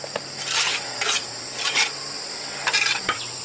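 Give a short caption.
Irregular rasping and scraping strokes of hand-tool work, with sharp clicks in between, over a steady high shrill of insects.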